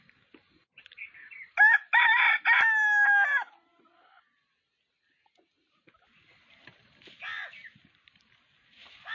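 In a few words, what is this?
rooster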